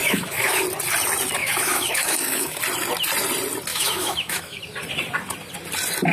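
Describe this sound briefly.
Cow being milked by hand into an aluminium pail.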